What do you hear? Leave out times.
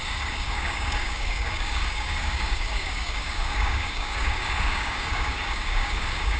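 Wind buffeting a helmet-mounted camera's microphone on a moving road bike.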